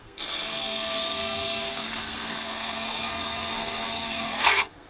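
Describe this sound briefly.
Small cordless screwdriver driving the screws of a car's plastic air-filter housing cover.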